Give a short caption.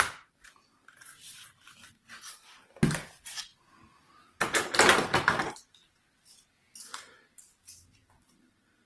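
Hard plastic drone parts being handled on a table.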